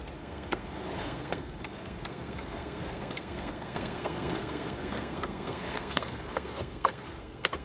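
Irregular light clicks and rustling from a 10 mm socket wrench and hands working a nut loose in the cramped space under a car's dashboard.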